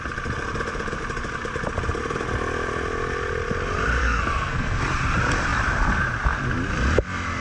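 Off-road motorcycle engines running at low speed, the KTM 350 EXC-F's single-cylinder four-stroke among them, with the pitch rising and falling as the throttle is worked on a rocky climb.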